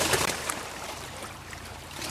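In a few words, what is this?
wind and water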